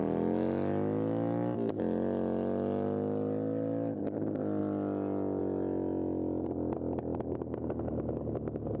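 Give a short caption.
Indian Scout Bobber V-twin through a Freedom Performance Combat 2-into-1 exhaust, revved and pulling away hard. Its note rises and falls as it rides off.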